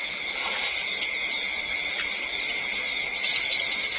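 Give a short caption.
A steady, shrill night chorus of insects, in several fixed high bands. Over it come a few brief splashes of water as elephants drink at the pond's edge.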